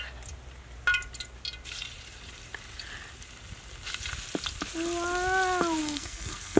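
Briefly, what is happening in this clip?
Wooden pestle pounding in a clay mortar, crushing shallots and garlic into a paste.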